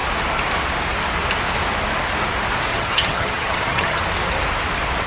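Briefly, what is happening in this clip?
Steady light rain: an even hiss of drizzle with scattered single drops ticking louder here and there.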